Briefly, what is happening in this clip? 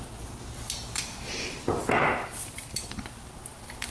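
Workshop handling noise: irregular clinks, clicks and knocks of hand tools and small parts being picked up and set down while new fuel line is cut and fitted.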